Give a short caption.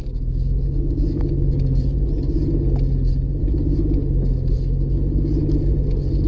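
A Jeep driving, heard from inside the cabin: a steady low rumble of engine and tyres.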